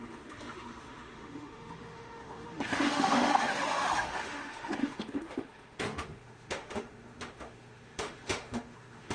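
AquaSource dual-flush toilet flushing. The rush of water is loudest about two and a half seconds in, then fades to running and trickling water broken by many short, sharp splashes.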